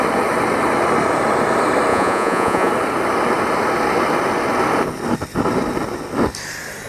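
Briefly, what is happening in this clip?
MAP gas hand torch burning with a steady rushing noise as it heats an aluminum radiator core for brazing.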